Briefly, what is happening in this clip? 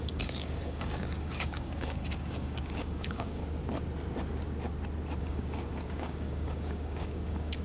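Close-miked eating: scattered crunchy bites and wet chewing over a steady low hum.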